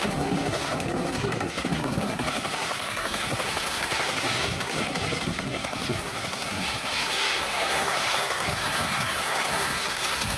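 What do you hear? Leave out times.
Bell 47 helicopter hovering low, its piston engine running and two-bladed main rotor beating steadily.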